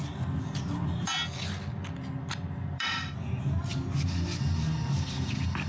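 Metal clinks of a melon baller knocking against a small stainless steel pan as melon balls are scooped into it, two ringing clinks about a second and a half and three seconds in. Later a few light knocks of a knife cutting melon rind on a plastic cutting board, all over a steady low hum.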